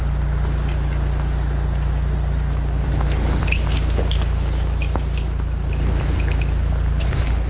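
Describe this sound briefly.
Steady low drone of a drain jetter's engine running.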